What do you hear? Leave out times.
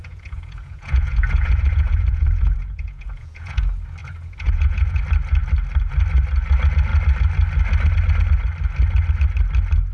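Longarm quilting machine stitching, its needle going up and down rapidly.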